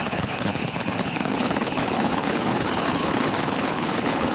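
Aerial firework shells going off in a continuous barrage, dense bangs and crackling running together without a break.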